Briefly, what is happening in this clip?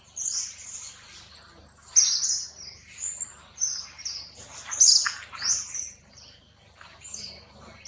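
Small birds chirping.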